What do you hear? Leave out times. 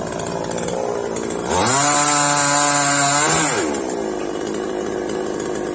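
Chainsaw running throughout.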